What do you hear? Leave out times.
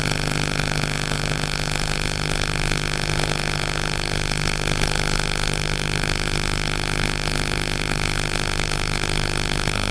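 Steady electrical hum and hiss from a videotape transfer with no programme sound.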